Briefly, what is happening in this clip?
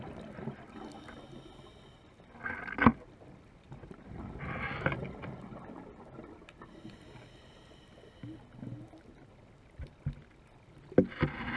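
Scuba regulator breathing underwater.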